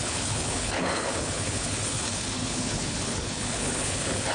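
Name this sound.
frying pan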